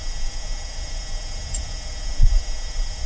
Mars field recording (NASA)
Soundscape recording from the Perseverance rover, Feb. 20, 2021. Jezero Crater, Mars.
ambiant, field-recording, hum, machine, mars, nasa, space, whirring, wind